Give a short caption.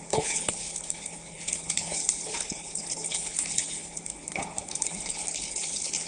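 Cumin seeds sizzling and crackling in hot mustard oil in a kadhai (a tadka), with a wooden spoon stirring them.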